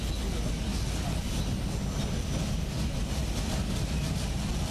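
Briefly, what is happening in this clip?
Vienna tram running along its track, heard from inside the car: a steady rumble of wheels and running gear.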